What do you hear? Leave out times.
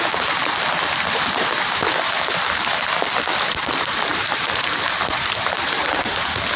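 Rain falling on a waterlogged grassy yard: a steady hiss with scattered sharp taps of single drops landing close by.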